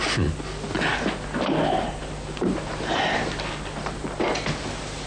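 A few light knocks and soft rustles of someone moving about a small room, over a faint steady low hum.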